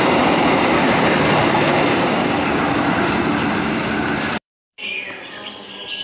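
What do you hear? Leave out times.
A passenger train hauled by a CC 206 diesel-electric locomotive passes close by, a steady rumble and rush of engine and carriages.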